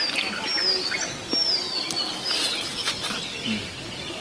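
Wild birds calling in woodland: a thin, high whistle that falls in pitch, given three times in the first two seconds, then a scatter of short chirps and a few sharp clicks.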